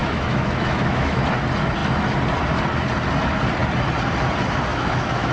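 Steady mechanical running noise of an old flat-belt, line-shaft-driven lathe turning a shaft, together with the shop's belts and machinery driven by the steam engine.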